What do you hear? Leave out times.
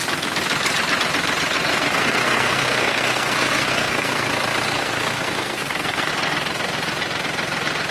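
Motor-driven sprayer pump running steadily, with the hiss of paint spraying from a hand lance.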